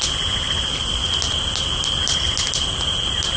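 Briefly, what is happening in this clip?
Insects chirring in two steady high-pitched tones, with a wood campfire crackling in irregular sharp snaps over it.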